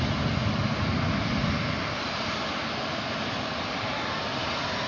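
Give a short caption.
Twin-turbine air-ambulance helicopter running on the helipad before takeoff.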